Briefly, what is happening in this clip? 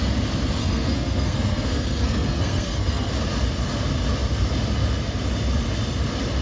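Freight train of loaded container wagons rolling steadily over a viaduct: a continuous low rumble of wheels on the rails.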